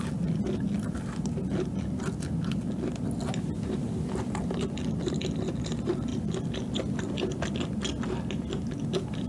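Chewing a bite of red velvet cucaron, a macaron-style sandwich with a cookie base: many small crisp crunches from the crispy cookie bottom among softer chewing of the chewy top.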